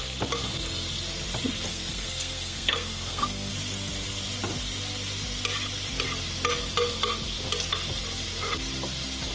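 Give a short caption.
A metal spoon scraping thick spaetzle batter out of a glass bowl into a plastic spaetzle press, making scattered clicks and taps, over a steady sizzling hiss from the stovetop.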